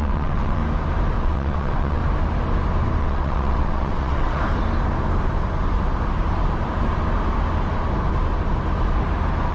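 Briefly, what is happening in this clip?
Cabin sound of a 2010 Mazda MX-5 NC with the 1.8-litre naturally aspirated four-cylinder petrol engine cruising at a steady, light throttle: a low, even engine drone mixed with tyre and road noise.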